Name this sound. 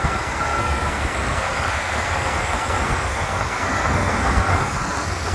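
traffic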